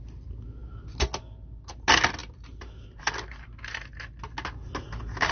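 Sharp plastic clicks and clacks from the keys and cassette door of a Realistic CTR-48 portable cassette recorder as a tape cassette is fitted into it, the loudest about two seconds in.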